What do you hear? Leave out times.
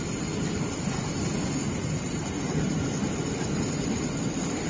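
Freight train of car-carrier flat wagons loaded with vans rolling past at steady speed.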